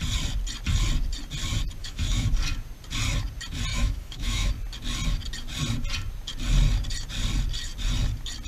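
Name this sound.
chainsaw file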